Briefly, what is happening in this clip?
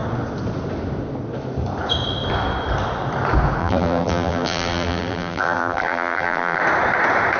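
Table tennis rallies.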